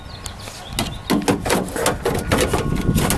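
Plastic leaf-rake insert of a Fiskars DiverterPro downspout rain diverter being worked back down into its plastic housing: a run of irregular plastic clicks and knocks, with wind rumbling on the microphone.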